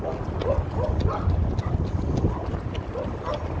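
Steady low rumble of road and wind noise from a slowly moving car, with faint short sounds scattered over it.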